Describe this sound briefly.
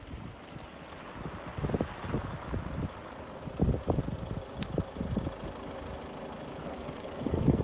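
Citroen Dispatch diesel van driving slowly up toward the microphone and stopping close by.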